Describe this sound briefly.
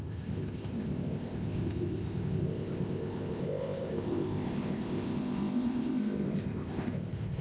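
1963 Chevy C10's 235 straight-six engine at full throttle, heard from inside the cab, accelerating hard from a standstill.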